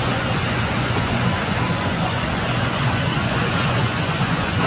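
Sawmill band-saw machinery running steadily: a constant low motor hum under an even mechanical noise.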